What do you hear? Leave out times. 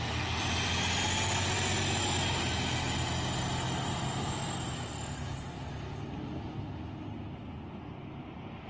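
Fire department aerial ladder truck's diesel engine running as it drives past close by.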